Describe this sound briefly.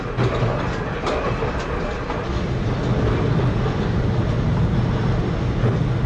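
KUMOHA 42 vintage electric railcar running along the line, heard from inside: a steady rumble with rail-joint clicks.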